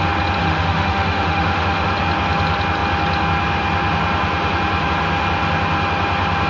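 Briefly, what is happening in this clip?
Metal lathe running steadily at speed, turning down the outside diameter of a 1-inch tube held in its chuck, with a constant whine over a low hum.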